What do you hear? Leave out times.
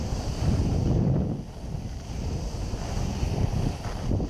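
Wind rushing over the microphone of a GoPro Hero 3+ during a downhill ski run, mixed with skis scraping over icy, granular snow. The rush rises and falls from moment to moment.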